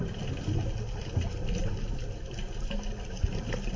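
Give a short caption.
Underwater sound from a scuba dive.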